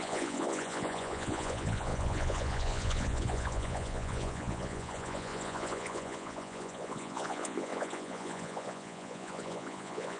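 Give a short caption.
Steady rush of a flooded spate river in full flow.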